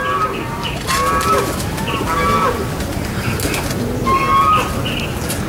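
Pigeons cooing in an aviary, several soft low coos overlapping. Shorter, higher-pitched calls repeat every second or so.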